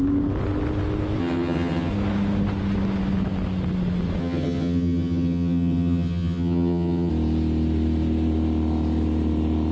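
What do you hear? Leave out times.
Onboard motorcycle at track speed.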